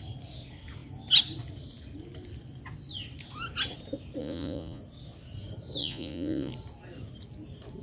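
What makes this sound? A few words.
dove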